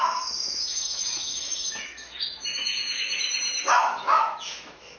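Dog whining in a long, high, wavering whine, then two short barks about four seconds in, while the dogs tug over a toy disc.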